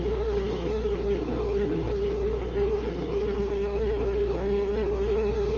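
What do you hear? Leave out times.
A Harbor Freight 2 hp dust collector fitted with a 12-inch Rikon rear-vaned impeller, running at full speed and pulling air through a router table's dust port: a steady rush of air with a strong steady whine.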